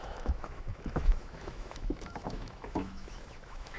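Scattered light knocks and rustling of someone moving about on a fiberglass bass boat's deck, with a storage compartment lid being lifted near the end.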